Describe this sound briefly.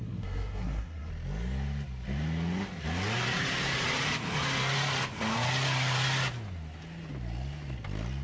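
Off-road 4x4 engine revving up and down repeatedly.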